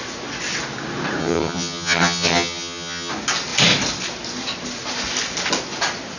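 A few short, sharp clicks and knocks over faint room noise, two close together about one and a half and two seconds in and a louder one about three and a half seconds in.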